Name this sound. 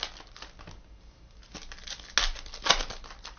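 card pack wrapper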